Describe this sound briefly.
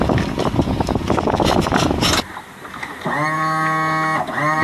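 2004 Yamaha 130 hp V4 two-stroke outboard being started after a couple of months in storage.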